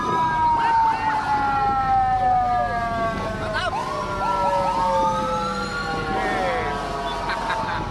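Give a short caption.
Siren-like sliding tones.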